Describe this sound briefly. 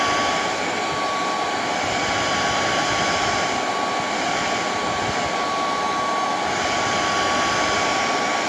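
Hair dryer on its hottest, fastest setting blowing steadily.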